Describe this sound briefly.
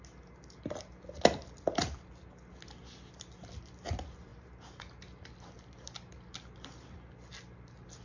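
A German shorthaired pointer gnawing a beef bone: scattered crunches and chewing.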